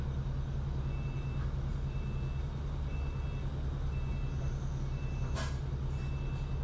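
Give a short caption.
Double-decker bus heard from inside the cabin while under way.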